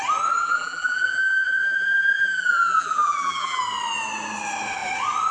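Emergency vehicle siren wailing loudly. Its pitch jumps up sharply just after the start, falls slowly over about three seconds, then jumps up again about four and a half seconds in.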